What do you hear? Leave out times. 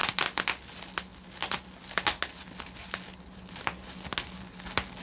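Bubble wrap being popped by hand.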